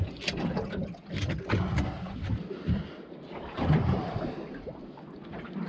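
Small fishing boat on the water: water slapping against the hull, broken by irregular knocks and clicks, with more of them in the first half.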